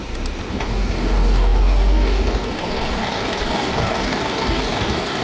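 Mechanical sewing machine starting up about a second in and then running steadily, stitching one side of a buttonhole with the buttonhole dial on step 3. A deep hum accompanies its first couple of seconds.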